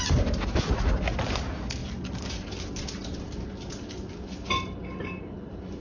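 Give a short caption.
Dog and cat claws clicking and pattering across a hardwood floor.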